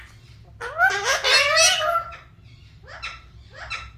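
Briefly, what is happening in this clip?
Indian ringneck parakeets chattering and squeaking in quick bursts of warbling, talk-like calls.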